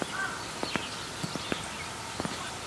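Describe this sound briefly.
Footsteps walking on gravel and stone paving, making irregular clicks and crunches.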